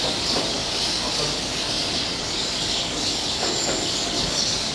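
Yoro Railway train in the distance at a station, heard as a steady hiss over a low, even background noise, with no distinct clatter or horn.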